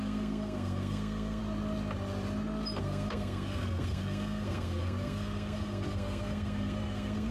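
Engine of an aquatic weed harvester running steadily, its pitch dipping slightly a few times, with a sharp knock about halfway through and a few lighter knocks after it.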